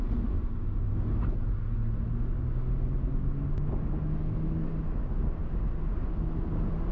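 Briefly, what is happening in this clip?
BMW M140i's turbocharged 3.0-litre straight-six heard from inside the cabin under hard driving. The engine note climbs in pitch several times and falls away between the pulls, over a steady rumble of road and tyre noise.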